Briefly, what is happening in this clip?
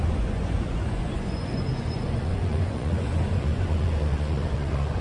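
Busy city street traffic: a steady low rumble of vehicle engines and tyres.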